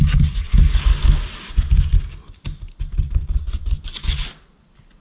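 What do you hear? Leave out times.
Cardboard and paper rustling, crinkling and knocking as a cat plays in boxes and packing paper.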